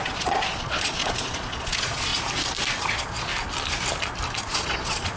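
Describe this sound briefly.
Labrador retriever eating dry kibble from a plastic slow-feeder bowl: irregular crunching and chewing, with kibble clicking against the bowl all the way through.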